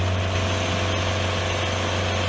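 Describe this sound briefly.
Engine-driven swing-blade circular sawmill running steadily, its blade cutting through a log in two long passes.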